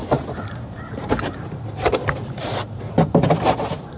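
Scattered knocks, bumps and light scraping as a stiff moulded foam spare-tire insert is handled and seated into a car's plastic trunk spare-tire well. The loudest knocks come a little past three seconds in.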